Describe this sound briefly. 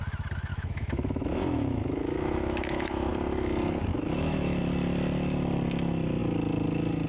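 Dirt bike engine running at low speed on a rough trail, its note rising and falling with the throttle.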